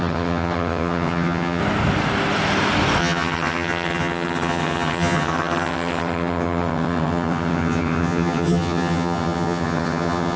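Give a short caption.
Road traffic on a bridge.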